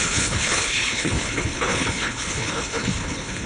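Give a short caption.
Chickens clucking nearby, with scattered small clicks and rustles from hands working among plastic bags.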